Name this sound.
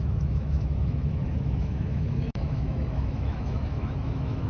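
car engine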